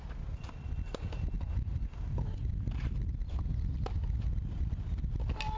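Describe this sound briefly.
Tennis ball struck by rackets and bouncing on a hard court during a rally: a series of sharp, irregularly spaced knocks.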